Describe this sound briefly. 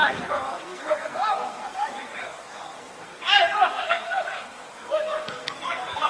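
Players' voices shouting and calling out across an outdoor football pitch, quieter than the nearby commentary.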